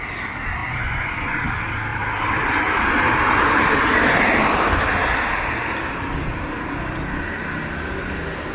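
A car driving past on the street. Its tyre and engine noise swells to a peak about three and a half seconds in and then fades, over a low steady rumble.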